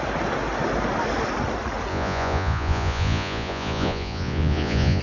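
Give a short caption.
Small waves washing up onto a sandy beach and sliding back, a steady surf hiss.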